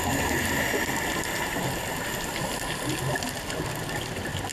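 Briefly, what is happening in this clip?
Underwater scuba diving sound: a steady watery hiss.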